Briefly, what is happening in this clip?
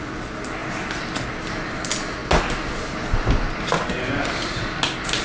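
Trading cards being handled and flipped through by hand.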